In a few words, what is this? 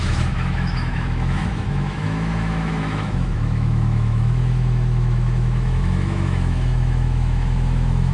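truck engine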